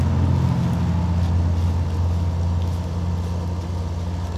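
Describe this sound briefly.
Steady low engine hum of a motor running in the background.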